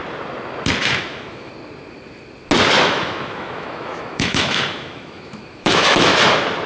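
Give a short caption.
Epic Fireworks "Arcade Hero" 7-shot cake firing.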